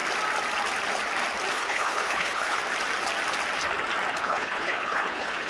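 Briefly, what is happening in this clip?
Theatre audience applauding steadily in a sustained ovation after a male dancer's ballet solo.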